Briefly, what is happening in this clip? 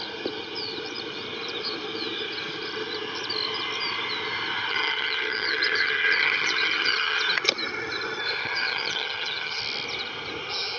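Small birds chirping and trilling over a steady background hum.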